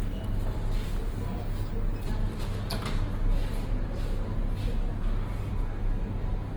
Poznan, new bus depot - waiting room
(binaural) waiting room of the new main bus depot in Poznan, located on the ground floor of a big shopping centre. people purchasing tickets for their joruneys. ticket sales person talking to them through a speaker. shopping center sounds coming from afar.